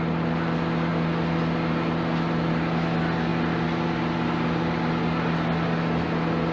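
Electrolux MEC 41 microwave oven running on a heating cycle: a steady low hum with fan noise and no change. This is the sign that its high-voltage transformer is powered, now that the failed relay on the control board has been replaced.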